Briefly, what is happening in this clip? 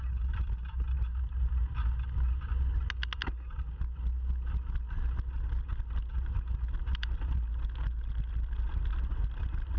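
Steady low wind rumble on a bike-mounted GoPro Hero 3 Black's microphone while riding, over the noise of road traffic.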